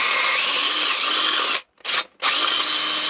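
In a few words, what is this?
electric drill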